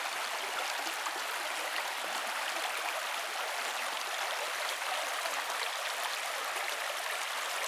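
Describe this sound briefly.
Shallow river running low over gravel and stones, a steady sound of water rippling through a riffle.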